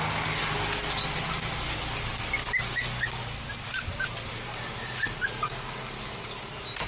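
Small puppies giving short, high whimpering squeaks, scattered through the middle, with a few light taps.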